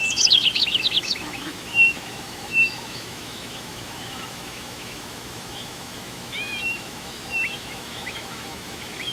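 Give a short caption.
Wild birds calling.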